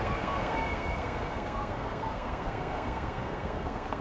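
Steady city street ambience: an even hum of traffic and crowd noise without distinct voices, with a few faint, brief tones in the first half.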